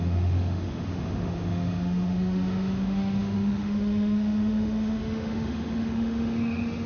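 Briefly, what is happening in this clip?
Airbus A320's CFM56 jet engines passing overhead.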